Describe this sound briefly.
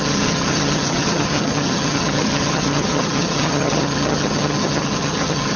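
MasterCraft X2 tow boat's inboard engine running steadily at towing speed, with the rush of its churning wake. The engine note holds constant with no change in pitch.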